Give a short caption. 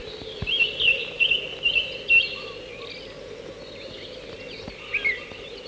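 Chickadee calling.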